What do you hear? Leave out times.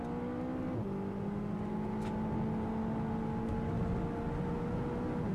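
SEAT León Cupra 280's turbocharged 2.0-litre four-cylinder engine, heard from inside the cabin on a fast track lap.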